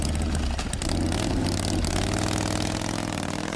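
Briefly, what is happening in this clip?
A vehicle engine running.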